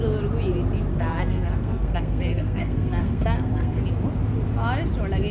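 Safari minibus engine running steadily as the bus drives along, heard from inside the cabin as a constant low hum. Passengers' voices talk over it.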